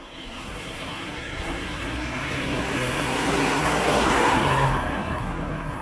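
A road vehicle passing close by: engine and tyre noise swell to a peak about four and a half seconds in, then fade.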